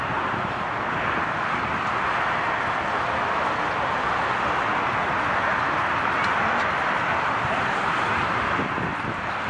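Jet airliner engines running, a steady, even rushing noise with no breaks.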